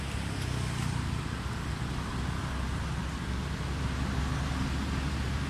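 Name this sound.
vehicle engine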